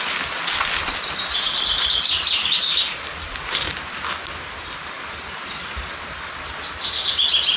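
A small songbird sings two short phrases of quick repeated high notes, about one and a half seconds in and again about six and a half seconds in, over faint steady background noise. A single sharp click comes near the middle.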